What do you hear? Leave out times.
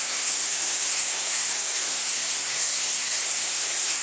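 Heavy rain falling steadily on flat concrete rooftops and foliage, a continuous even hiss.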